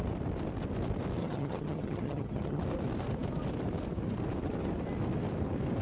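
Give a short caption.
Strong wind buffeting the microphone: a steady, loud rumble with no clear engine note in it.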